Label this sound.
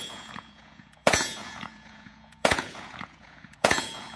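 pistol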